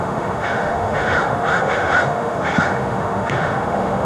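A bird giving five short calls about half a second apart, followed by a single sharp knock about three and a half seconds in.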